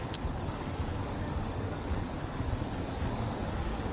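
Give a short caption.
Steady rushing noise of wind buffeting the microphone over water pouring through the canal lock gates.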